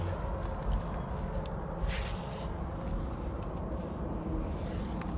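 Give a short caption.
Wind buffeting a helmet-mounted GoPro's microphone as a steady low rumble, with scattered light clicks and clinks of carabiners and climbing gear against the rock.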